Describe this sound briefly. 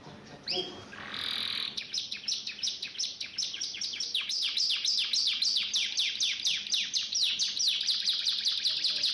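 Domestic canary singing a long, fast rolling trill of rapidly repeated high notes.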